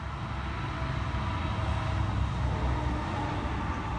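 Low rumble of a motor vehicle going by, swelling for a couple of seconds and then easing off.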